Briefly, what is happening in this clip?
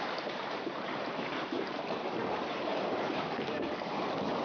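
Seawater sloshing and lapping inside a rock sea cave: a continuous wash that swells and eases, with small splashes.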